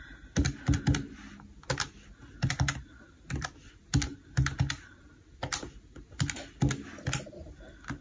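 Plastic keys of a desktop calculator being pressed one after another, a string of short clicks, some in quick pairs, that stops about a second and a half before the end.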